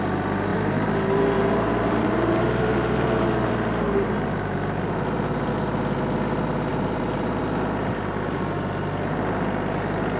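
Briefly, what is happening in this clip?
TYM compact tractor's engine running steadily under load while grading soil, its engine speed dipping and rising a few times as the load changes.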